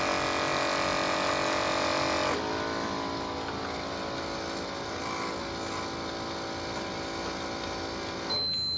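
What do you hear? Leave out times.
CISNO portable espresso machine's battery-powered 15-bar pump running with a steady buzzing hum as it pushes hot water through a Nespresso capsule.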